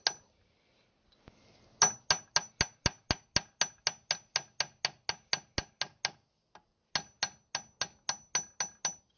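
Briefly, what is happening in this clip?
Hammer blows on the steel gland end of a Woods BK-7500 backhoe boom hydraulic cylinder held in a vise, to work the gland loose. Each blow is a sharp metallic strike with a ringing tone.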